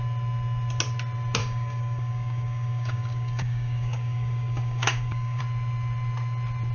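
Light clicks and knocks of Xbox Series S internal parts (metal shield, heatsink, fan and power-supply housing) being handled and seated during reassembly, three sharper clicks standing out, over a steady low hum.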